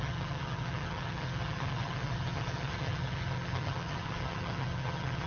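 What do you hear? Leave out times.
Tractor engine running steadily under load, driving a Brevi power harrow through the PTO as its rotating tines till the soil. A steady low drone carries a thinner steady tone above it.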